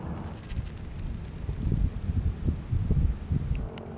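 Wind buffeting the microphone in uneven low gusts, with a faint rustle of dry grass.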